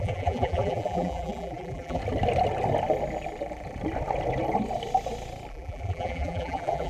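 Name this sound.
water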